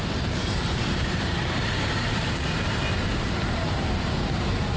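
Steady road traffic noise from a rain-wet city street.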